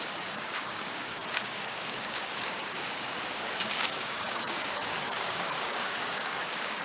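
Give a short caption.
A mountain stream running steadily, with scattered sharp clicks over the rush of water.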